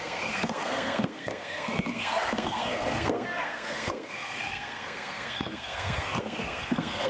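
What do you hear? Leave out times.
Radio-controlled model cars racing on a bare concrete floor: their motors whine, rising and falling in pitch as they speed up and slow down, with frequent short knocks and tyre scuffs.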